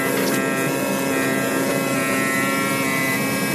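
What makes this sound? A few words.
machine hum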